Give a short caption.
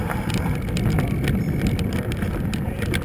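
Maxx Huraxdax fat bike rolling over a loose gravel and stone trail, heard from the bike itself: a steady low rumble of the wide tyres on the stones, with many small clicks and rattles.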